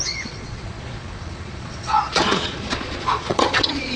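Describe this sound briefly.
Tennis ball struck by rackets in a rally on a clay court: several sharp hits.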